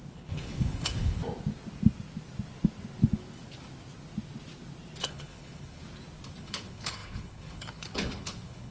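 A few low dull thumps, then the clicks and clanks of a sheet-metal door being pulled shut and its latch worked in the second half.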